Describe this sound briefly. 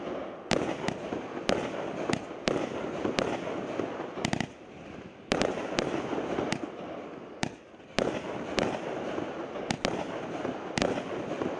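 The 'All Pink' multi-shot firework cake firing in quick succession.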